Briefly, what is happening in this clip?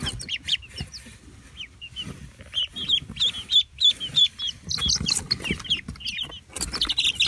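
Baby chicks and ducklings peeping, a steady stream of rapid high cheeps, with bursts of rustling and a few sharp knocks now and then.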